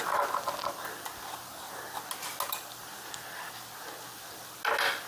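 Small, light clicks and ticks of a small screwdriver working the tiny backplate screws of a graphics card, in a cluster at the start and a few more around two and a half seconds in, with one louder brief clack about four and a half seconds in.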